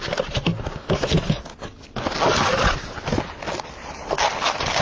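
Cardboard trading-card blaster box being handled and opened by gloved hands, with packs slid out: scattered taps, knocks, scrapes and rustles of cardboard.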